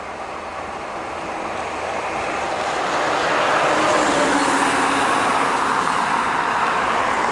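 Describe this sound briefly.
Loaded Volvo semi-truck driving past at road speed: engine and tyre noise swell as it approaches and ease off as it leaves.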